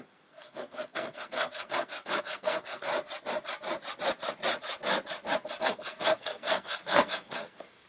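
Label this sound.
hand saw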